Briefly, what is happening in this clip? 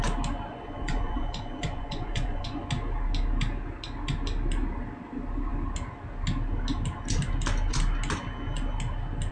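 Irregular clicking of a computer mouse's buttons and keyboard keys, many short sharp clicks spread throughout, over a steady low hum.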